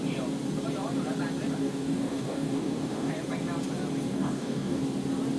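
Steady running drone of the Montenvers electric rack railway train heard from inside the carriage as it descends, with a constant low hum. Faint voices talk in the background.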